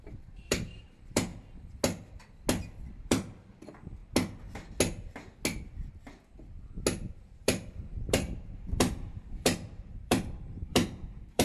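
Hammer blows in a steady rhythm, about three every two seconds with a short pause about halfway through: a hole being knocked through a wall for the hot-water pipe.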